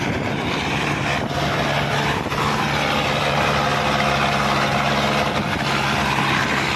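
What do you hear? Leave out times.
Mahindra Arjun Novo 605 DI 4WD tractor's 57 HP diesel engine running steadily under load as it pulls a fully loaded trolley through deep mud.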